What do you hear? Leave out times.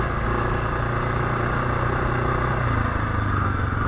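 ATV engine running steadily, a low even rumble with a few short knocks scattered through.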